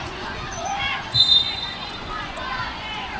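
Indistinct voices of players and spectators in a large indoor arena, faint under the broadcast. About one and a half seconds in there is a short, high whistle.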